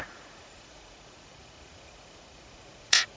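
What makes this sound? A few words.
rock clacking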